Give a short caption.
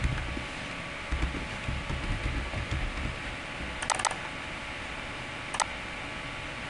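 Sparse clicks of a computer mouse and keyboard over faint room hiss: about eight sharp single clicks.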